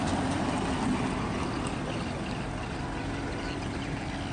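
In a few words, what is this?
truck engine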